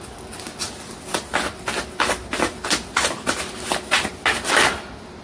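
Tarot deck being shuffled by hand before a card is drawn: a string of soft, irregular card clicks and flicks, the loudest one just before the end.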